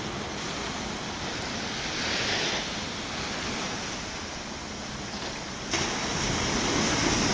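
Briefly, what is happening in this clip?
Sea water washing against a rocky shoreline.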